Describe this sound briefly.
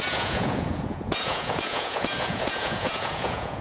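A string of about ten pistol shots at steel plate targets, each hit answered by a ringing clang of the steel.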